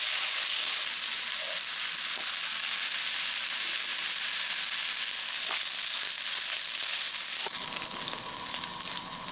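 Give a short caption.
Minced garlic and chopped onion sizzling as they fry in butter in a small pan.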